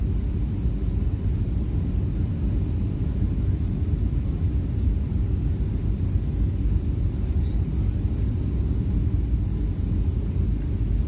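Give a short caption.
Steady low rumble of a jet airliner's engines and rushing air, heard from inside the passenger cabin during the descent to land.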